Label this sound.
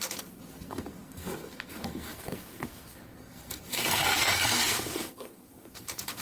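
snow shovel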